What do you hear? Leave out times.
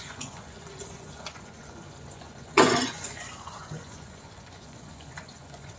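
Thick curry gravy simmering in a stainless steel pan, with scattered sharp pops and clinks as it bubbles and a steel ladle stirs and scrapes through it.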